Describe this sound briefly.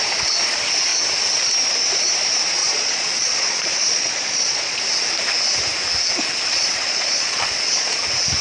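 Shallow stream rushing over rocks.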